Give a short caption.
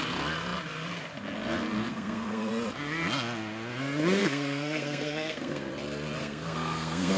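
Dirt bike engines revving up and down over and over, the pitch climbing as the throttle opens and falling as it shuts, with stretches of steadier running in between.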